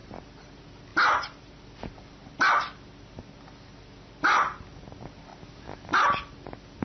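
Small dog barking: four sharp single barks, about one every second and a half.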